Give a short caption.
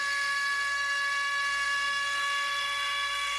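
Dremel rotary tool with a small cut-off wheel running at high speed, a steady high whine, grinding a slot into a stripped Phillips screw head so that a flathead screwdriver can turn it out.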